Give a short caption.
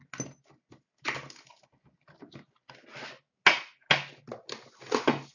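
A sealed hockey card box being unwrapped by hand: irregular crinkling and tearing of plastic wrap and cardboard, mixed with knocks and clicks as its metal tin is pulled out and set down.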